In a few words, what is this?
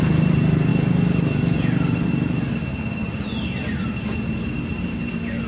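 vehicle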